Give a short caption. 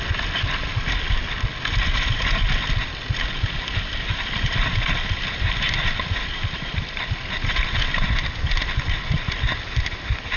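Mountain bike riding down a dirt singletrack, heard from a bike-borne point-of-view camera: wind buffeting the microphone and a constant rumble of tyres and frame over rough ground, broken by sharp knocks and rattles over bumps.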